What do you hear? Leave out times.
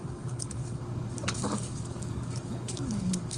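Dalmatian puppy breathing and sniffing, with scattered short rustles and clicks, over a steady low hum.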